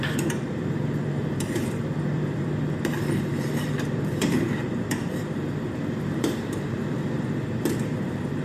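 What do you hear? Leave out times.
A metal spoon stirring a thickening cream sauce in a small stainless steel saucepan, clicking and scraping against the pan at irregular moments, over a steady low hum.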